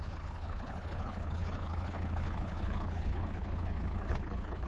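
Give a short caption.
Mercedes-Benz Actros 1840's V6 diesel engine idling steadily, with a few brief clicks over it.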